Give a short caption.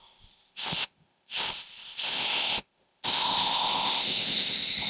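Compressed-air blow gun hissing: several short blasts.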